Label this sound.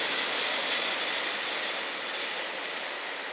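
freight train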